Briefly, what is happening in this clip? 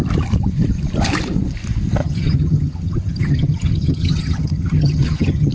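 Seawater sloshing and trickling around people wading chest-deep, with small splashes over a steady low rumble.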